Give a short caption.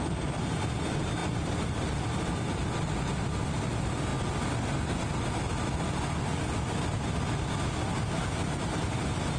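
Cabin noise inside an ATR 72-500 turboprop airliner on approach: a steady low drone from its two Pratt & Whitney PW127 turboprop engines and propellers, with a faint steady whine above it.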